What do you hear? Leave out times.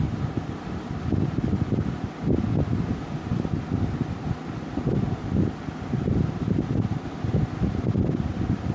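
Wind buffeting the microphone.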